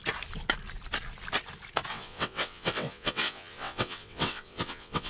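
Digging tool striking rock and stones: an irregular run of sharp clicks and knocks, several a second.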